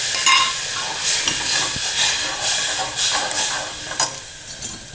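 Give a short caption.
Red chilli, salt and turmeric spice water poured onto dry-roasted spices in a hot metal pot.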